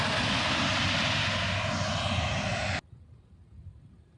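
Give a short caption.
Jet engines of a widebody twin airliner, the Lufthansa Airbus A350-900, on the runway.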